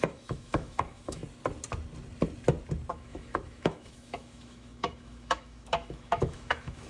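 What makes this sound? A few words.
wooden spoon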